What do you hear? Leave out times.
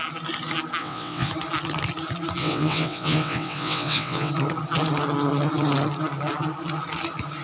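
Flying insects buzzing close by, a steady low drone that wavers slightly in pitch, with scattered light clicks and rustles.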